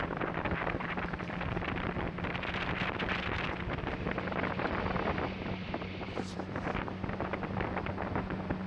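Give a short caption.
A small duck boat's motor runs under way at a steady pitch.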